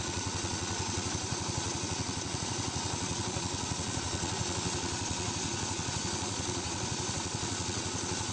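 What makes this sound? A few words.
winch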